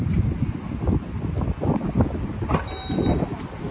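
Volkswagen Tiguan Allspace's hands-free power tailgate being triggered: low, irregular rumbling, then a short high beep about three seconds in and another at the very end as the tailgate unlocks and begins to open.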